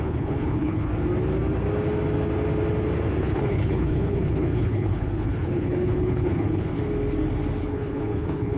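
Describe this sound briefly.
Mercedes-Benz Citaro C2 hybrid city bus idling while stopped: a steady low engine rumble with a wavering whine above it.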